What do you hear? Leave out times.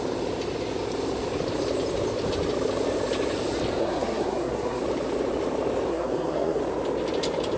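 Steady drone of the hummer bows (guangan) on large traditional Balinese kites flying overhead, a low, even humming with a faint wavering tone above it.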